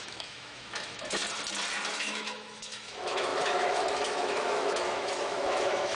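A mesh bag is handled on a stainless steel fill spout, with a few knocks. About three seconds in, a louder, steady rushing noise starts and holds until near the end.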